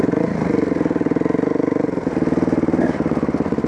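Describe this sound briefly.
Dirt bike engine running under way, its pitch rising and falling as the throttle is opened and closed over rough trail, with a few knocks from the bike jolting over rocks and roots.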